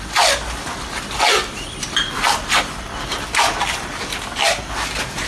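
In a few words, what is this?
tape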